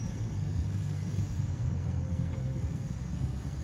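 Car cabin noise while driving on a wet road: a steady low rumble of engine and tyres, with a few short, faint high pips right at the start.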